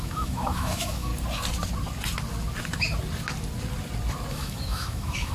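A flock of Muscovy ducks feeding from a plastic basin: soft, short clucking calls, with scattered sharp clicks of bills pecking.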